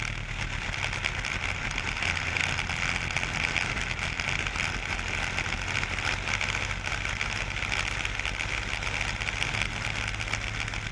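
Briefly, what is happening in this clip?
Briggs & Stratton Animal single-cylinder four-stroke kart engine running at racing speed, heard from on board the kart.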